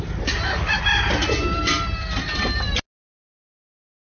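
A rooster crowing: one long call starting about a second in, over a steady low hum. The sound cuts out completely near the end.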